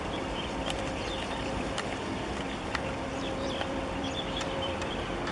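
Steady low drone of a passing ship's engines, with a constant hum and a rush of wind and water. Faint high chirps and a few sharp clicks sit above it.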